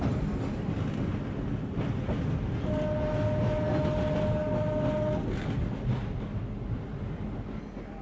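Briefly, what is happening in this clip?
Meter-gauge train running along the track with a steady rumble and wheel clatter.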